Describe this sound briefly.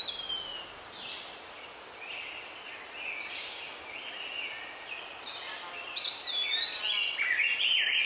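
Birds chirping and singing.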